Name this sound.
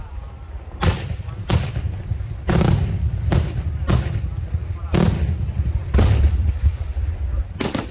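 fireworks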